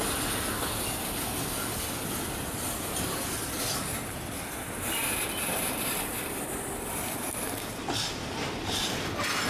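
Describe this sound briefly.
Intermodal freight train rolling past with container well cars, a steady rumble of wheels on rail.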